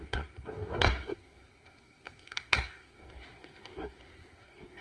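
Hard plastic L.O.L. Surprise ball handled and turned in the hands: scattered plastic clicks and knocks, the sharpest a little before three seconds in.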